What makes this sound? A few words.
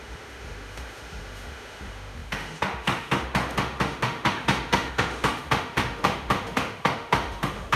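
knife chopping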